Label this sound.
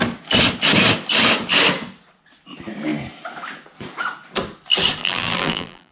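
cordless drill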